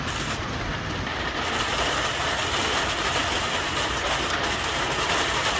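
Steady rain falling on fig leaves and a small greenhouse, an even hiss that grows a little heavier about one and a half seconds in.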